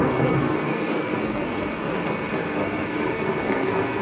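Truck tyre changer machine running, a steady mechanical noise as its bead tool works a truck tyre on the rim, with a sharp knock right at the start.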